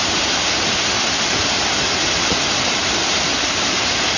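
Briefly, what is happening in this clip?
Waterfall: water cascading down a tall rock face, a steady, even hiss of falling water.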